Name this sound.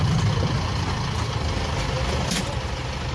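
engine idle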